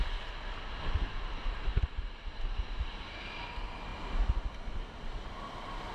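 Rushing water with wind buffeting the microphone during a water-slide ride, steady and loud, with a few low thumps.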